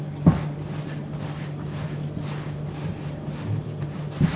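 Soft yeast dough being kneaded by hand on a floured countertop: two soft thumps, about half a second in and near the end, as the dough is pressed down, with faint rubbing of hands on dough between them. A low steady hum sits underneath.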